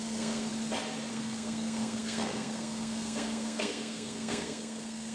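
Paper-pulp moulding production line running: a steady machine hum over a constant hiss, broken by about five sharp knocks at uneven intervals.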